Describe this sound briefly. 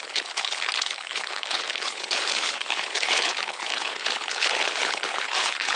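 Sleeping bag being folded and rolled up by hand, its fabric rustling and crinkling in an irregular stream throughout.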